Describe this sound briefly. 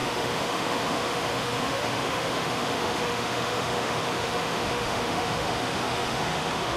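Steady rush of cooling fans and blown air from an open-bench liquid-nitrogen overclocking rig under benchmark load, with a low steady hum underneath.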